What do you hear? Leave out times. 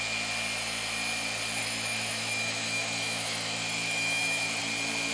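Rupes machine polisher with a foam pad running continuously against a car's painted door during the finishing polish of a paint correction: a steady motor whine with a high tone, its lower hum shifting slightly in pitch now and then as the pad is pressed and moved over the panel.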